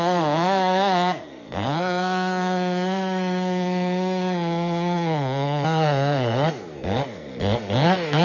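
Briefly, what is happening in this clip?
Two-stroke chainsaw cutting the face notch into a tree trunk at full throttle, its engine note holding steady under load.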